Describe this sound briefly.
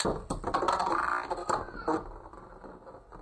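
Two metal-wheeled Beyblade spinning tops (Spiral Lyre ED145MF and Grand Cetus WD145RS) launched into a plastic stadium.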